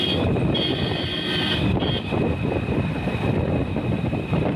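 Car driving along an open road, heard from inside: continuous road rumble and wind buffeting on the microphone, with a thin steady high tone running through it.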